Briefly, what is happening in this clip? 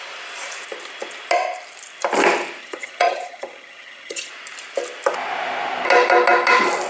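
Wooden spatula stirring and scraping shredded fish in a bread machine's nonstick loaf pan.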